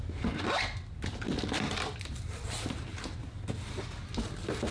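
Cardboard shipping box being opened by hand: flaps rustling and scraping, with a short tearing sound and a few light knocks, busiest in the first two seconds.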